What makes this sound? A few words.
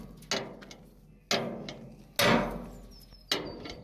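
hammer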